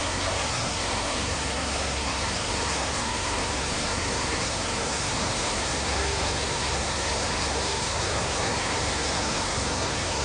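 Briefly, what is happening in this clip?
Small petrol-LPG combo engine running steadily, driving a mini paddy huller, with the machine's dense whirring noise over the engine note.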